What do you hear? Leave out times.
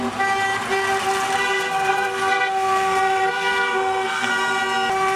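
Car horns honking in long, overlapping held blasts, several at once, the celebratory honking of a wedding car procession.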